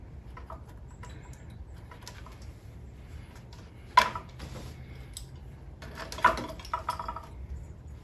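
Hand-stitching a welt to a shoe: thread being drawn through the leather and pulled tight, with faint rasps and squeaks. The two loudest pulls come about four seconds and six and a half seconds in.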